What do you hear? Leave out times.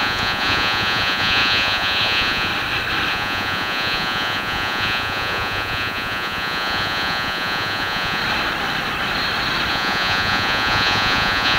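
Steady wind rush on the microphone and road noise from a motorbike riding along, with a faint low engine hum underneath.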